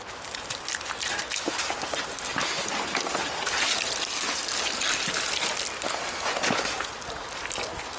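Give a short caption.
Loose clay and straw rustling and crunching, with scattered small clicks. Clay is being packed by hand into the base of a clay furnace, and boots are shifting on straw-covered dirt.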